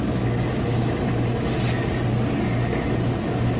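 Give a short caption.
A steady low machine hum from tailoring pressing equipment, with short hissing and rustling sounds now and then as cloth is pressed and smoothed.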